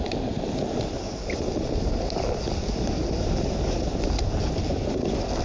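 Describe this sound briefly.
Dog sled runners sliding over snow, a steady rushing noise, with wind on the microphone and a few light clicks.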